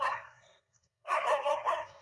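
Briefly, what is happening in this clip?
Stray dogs barking in repeated bouts of several barks each.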